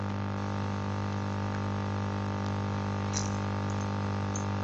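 Steady low electrical mains hum with a buzzy stack of overtones and faint hiss, with a few faint computer-keyboard key clicks past the middle as a name is typed.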